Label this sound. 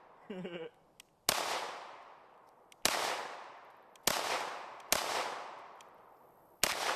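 pistol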